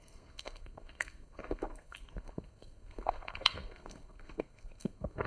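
Chewing a mouthful of soft, sauced sliced wheat noodles, picked up close: a scatter of small, wet mouth clicks and smacks.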